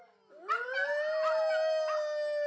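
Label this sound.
dog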